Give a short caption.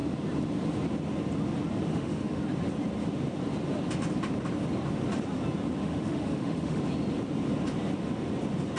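Steady roar of an Airbus A319's engines and rushing air heard inside the passenger cabin as the jet climbs after take-off, with a few faint clicks.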